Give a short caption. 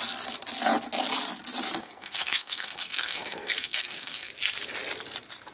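Paper bag and packing material crinkling and rustling as they are handled.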